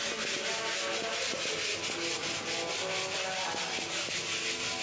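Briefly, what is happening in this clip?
Sandpaper rubbed by hand over wall filler on a rendered wall.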